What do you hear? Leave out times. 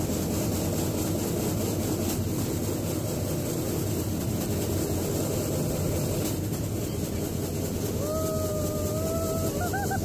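Steel wheels of a pedal rail bike rolling along railway track: a steady rumble with occasional clunks.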